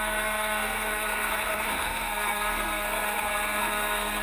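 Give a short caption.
Racing kart engine heard onboard at speed.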